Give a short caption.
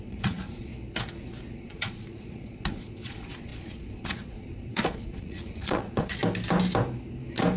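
A drinking glass pressing and tamping graham cracker crumbs into a cheesecake pan: irregular sharp taps and clicks of the glass against the crumbs and the pan, coming in clusters with short pauses between.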